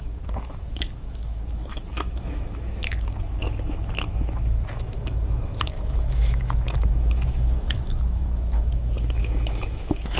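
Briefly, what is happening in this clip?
Close-miked chewing and mouth sounds of a person eating soft food, with many small irregular clicks and light crunches. A low steady hum runs underneath.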